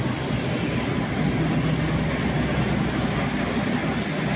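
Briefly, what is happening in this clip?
A KAI CC201-class diesel-electric locomotive (GE U18C) passing close by at speed, its diesel engine running steadily under the rumble of the train.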